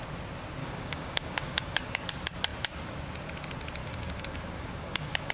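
Quick runs of light metallic clicks, several a second, as a pick knocks the rollers of a CAV rotary diesel injection pump back and forth: the rollers have gone sticky from old fuel sitting in the pump. A shop heater hums steadily underneath.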